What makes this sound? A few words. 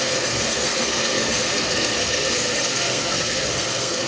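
sizzling food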